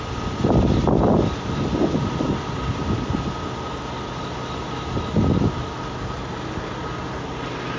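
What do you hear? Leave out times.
Semi trucks' diesel engines idling at a railroad crossing.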